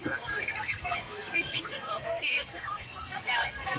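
People talking at close range over the background bustle of a busy open-air market.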